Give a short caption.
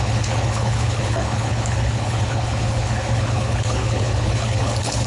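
Soup at a rolling boil in a stainless steel stockpot: steady bubbling and popping over a low steady hum, with a few scattered clicks.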